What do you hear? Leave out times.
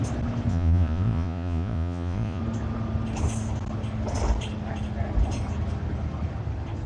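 Cabin sound of an Ikarus 435 articulated bus: the diesel engine runs with a steady low drone and a constant hum. Short knocks and rattles are scattered through it.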